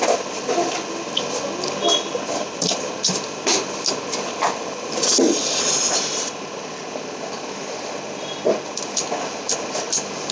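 Close-up eating sounds from a person eating rice and mixed vegetable curry by hand: chewing and wet mouth smacks, with short sharp clicks scattered through, over a steady background hiss.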